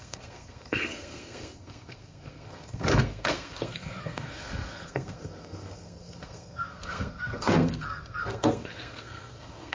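Aluminium enclosed trailer doors being unlatched and swung open, with sharp knocks about a second in and a pair of louder thunks around three seconds in. Crows caw repeatedly through the second half.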